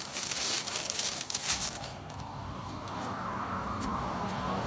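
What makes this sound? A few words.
vehicle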